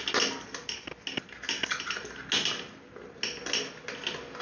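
Irregular small clicks and scrapes of pliers working on a ceiling light socket, several light ticks a second.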